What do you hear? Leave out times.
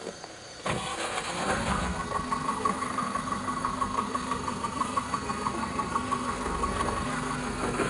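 An engine running steadily with a constant pitched hum.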